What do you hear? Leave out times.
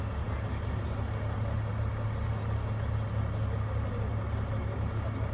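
Heavy diesel engines of tow-truck wreckers running steadily with a deep, even hum, powering the booms during the lift of an overturned cement truck.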